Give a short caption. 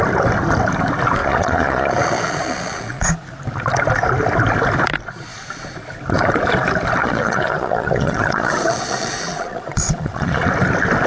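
Scuba diver breathing underwater through a regulator.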